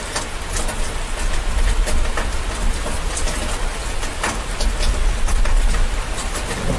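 Steady rain falling, with many separate sharp drips striking a surface close by and a low rumble underneath that swells around the middle.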